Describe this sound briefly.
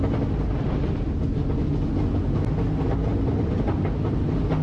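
Small light aircraft with a failed engine touching down and rolling over a rough dirt field: a steady heavy rumble with rattling and knocking of the wheels and airframe, under wind noise.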